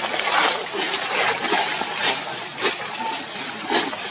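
Steady outdoor hiss with scattered short crackles and rustles, the loudest right at the start.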